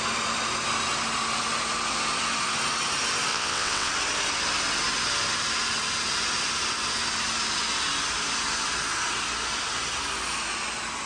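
Interceptor police car's engine running hard at full throttle on a chassis dynamometer during a power pull, with the rollers spinning. It eases off near the end.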